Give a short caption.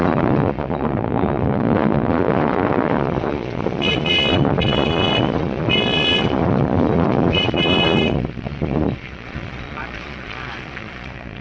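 Wind rushing over the microphone of a moving vehicle.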